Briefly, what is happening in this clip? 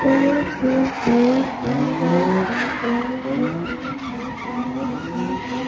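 Cars doing donuts: engines held high in the revs with repeated short rises, over continuous tyre screeching.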